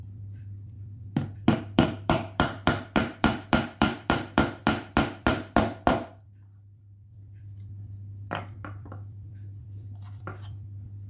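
Small hammer tapping a steel pin into a 3D-printed plastic piece resting on a wooden block: a quick, even run of about seventeen blows, some three or four a second, starting about one and a half seconds in and lasting about five seconds. Later a few light clicks of plastic parts being handled, over a steady low hum.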